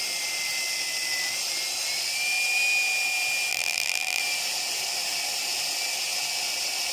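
Battery-powered Henry cordless vacuum cleaner running on speed two, the higher of its two power settings: a steady high motor whine over rushing air. The pitch rises slightly about two seconds in.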